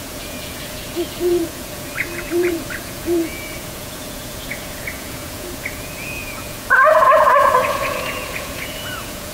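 Gould's wild turkey gobbling once, a loud rattling gobble about six and a half seconds in that trails off over a couple of seconds. Before it, small birds chirp faintly and a few soft low hoots sound.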